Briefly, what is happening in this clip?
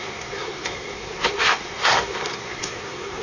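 Plastic handling sounds of a laptop battery pack being taken out.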